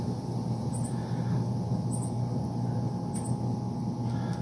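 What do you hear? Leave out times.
Steady low background hum, with a few faint light ticks late on as pepper seeds drop onto a paper plate.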